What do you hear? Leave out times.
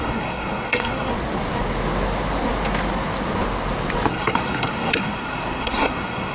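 Handling noise from an antique Willcox & Gibbs sewing machine being tipped and turned by hand.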